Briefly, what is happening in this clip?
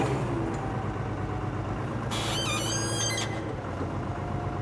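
Forklift engine running as the forklift drives up and moves alongside the flatbed trailer.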